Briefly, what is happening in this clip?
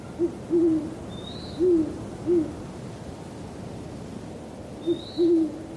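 An owl hooting.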